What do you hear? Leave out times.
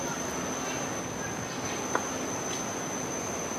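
A steady high-pitched insect drone goes on throughout.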